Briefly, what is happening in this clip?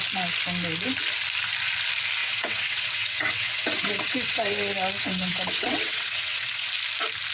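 Chicken gizzards and onions frying in hot oil in a non-stick pan, a steady sizzle, while a spatula stirs them with occasional scrapes and knocks against the pan.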